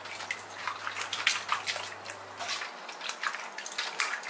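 Hands swishing and rubbing a bundle of yard-long beans in a basin of water: irregular splashing and sloshing as the beans are washed.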